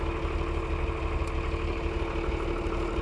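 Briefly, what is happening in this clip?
Large farm machine's engine running at a steady speed.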